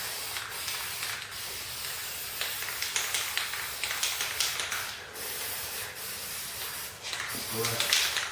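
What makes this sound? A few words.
spray paint can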